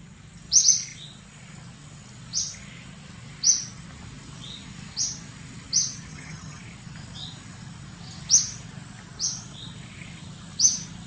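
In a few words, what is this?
bird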